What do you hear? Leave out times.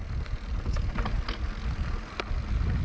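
A mountain bike rolling over rough trail, rattling with frequent sharp knocks, over a heavy low rumble of wind on the microphone.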